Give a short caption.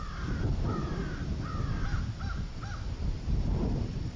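Crows cawing in repeated series over a low, uneven rumble.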